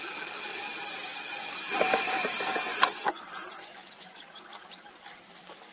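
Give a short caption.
Grassland insects calling: a steady high cricket trill.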